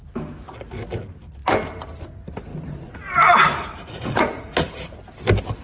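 A hand working a broken AC compressor clutch and pulley makes sharp metal clicks and a short scraping rasp about three and a half seconds in. The clutch is blown to pieces and the compressor is locked up.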